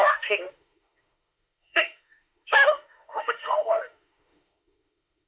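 Speech only: a caller talking over a telephone line, narrow and thin in tone.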